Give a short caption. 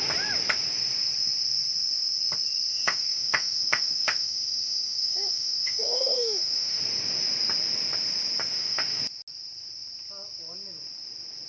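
Steady, high-pitched insect trill, like a cricket chorus.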